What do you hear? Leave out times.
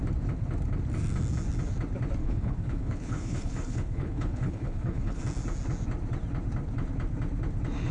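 Fishing boat's engine running steadily with a low, fast-pulsing rumble.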